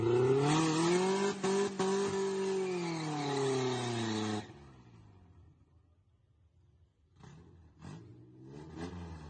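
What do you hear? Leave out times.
Drag-race launch: car engines revving hard off the line, climbing in pitch with drops at gear shifts.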